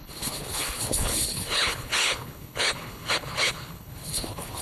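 Cordless drill run in about five short bursts, its bit rasping into a weathered wooden post.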